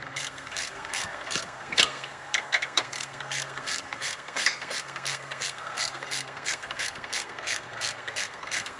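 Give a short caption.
Ratcheting wrench clicking as a suspension bolt is run down and tightened. A few scattered clicks come first.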